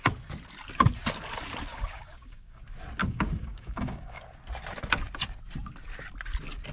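Knocks and clatter against a wooden outrigger boat's hull as a foam float and longline are thrown over the side, with a short splashing hiss about half a second in, over a steady low rumble.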